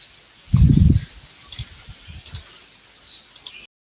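A few light computer mouse clicks, with a short low thud about a second in.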